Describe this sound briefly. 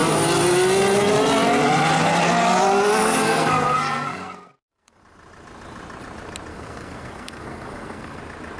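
2014 Formula 1 cars' 1.6-litre V6 turbo hybrid engines running on track, their pitch rising and falling through gear changes, with overlapping engine notes.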